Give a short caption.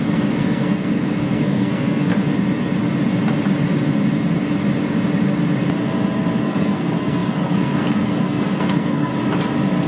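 Gas forge running.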